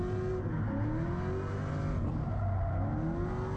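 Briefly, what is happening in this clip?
A drift car's engine revving hard, its pitch climbing again and again as the throttle is worked through a long slide, with the tyres squealing. It is heard close up from the outside of the car.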